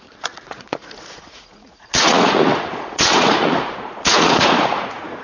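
Shotgun fired three times in quick succession, about a second apart, each shot trailing off in an echo.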